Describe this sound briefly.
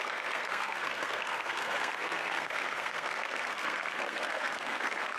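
Audience applauding: steady clapping from a large crowd.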